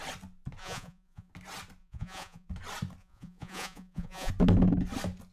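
A box cutter slicing open wrapped cardboard trading-card boxes: a quick run of scraping strokes, about two a second, the loudest and longest about four and a half seconds in.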